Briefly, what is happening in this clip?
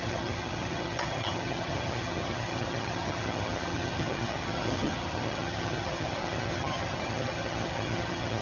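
Kitchen extractor fan running with a steady whoosh and low hum.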